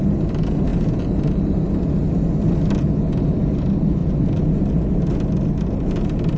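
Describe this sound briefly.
Car driving.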